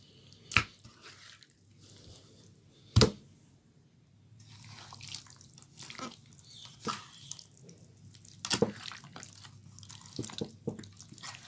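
Hands rubbing a thick gram-flour and spice marinade into raw fish pieces in a metal platter: irregular wet squelching and scraping, with a few sharp knocks against the metal, the loudest about three seconds in.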